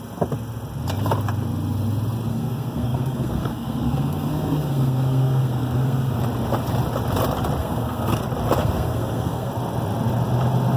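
Car engine and tyres on a wet road, heard from inside the cabin as the car pulls away and drives on in the rain. The engine hum comes up about half a second in and rises a little in pitch, over a steady hiss, with a few light taps.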